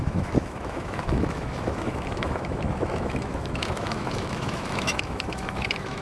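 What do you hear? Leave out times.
Bicycle tyres rolling over a gravel path.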